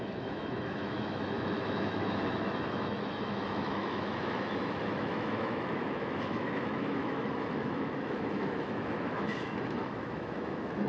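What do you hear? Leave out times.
Diesel engines of semi trucks running and pulling slowly through a lot, a steady low rumble.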